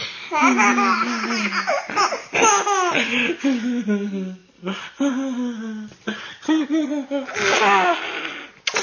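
A baby, almost five months old, laughing out loud in about six bouts with short breaks between them.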